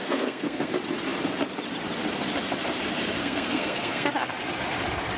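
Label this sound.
model train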